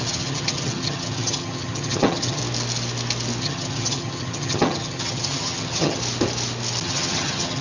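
Wet crackling and squishing as a seasoning sauce is poured over raw beef tripe and liver in a stainless steel bowl and worked in by a plastic-gloved hand, with a few soft knocks against the bowl. A steady low hum runs underneath.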